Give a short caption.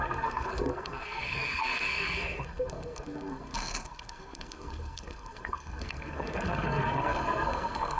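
A scuba diver breathing through a regulator underwater.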